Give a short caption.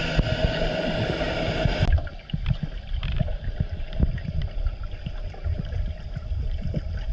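Muffled underwater noise picked up by a diver's camera: a steady wash of water with irregular low knocks.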